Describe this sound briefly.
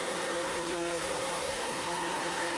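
Boom truck's hydraulic crane and engine running with a steady whine while hoisting a pallet of shingles.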